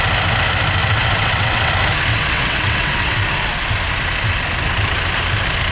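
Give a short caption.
Diesel farm tractors running steadily while pulling mounted reversible mouldboard ploughs, a constant low engine drone.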